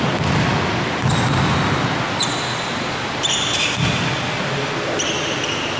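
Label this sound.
basketball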